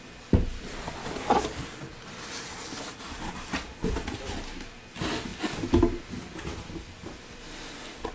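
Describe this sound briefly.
Hands handling a cardboard shoe box.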